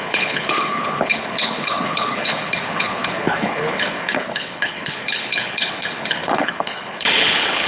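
Stone-setting hammers tapping cobblestones into place, several workers at once: a stream of irregular sharp clinks of steel on stone, some ringing briefly. A short repeated beep sounds in the background during the first two seconds, and the tapping cuts off abruptly near the end.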